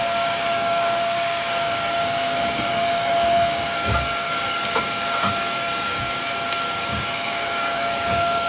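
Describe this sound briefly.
Upright bagless vacuum cleaner running with a steady high whine.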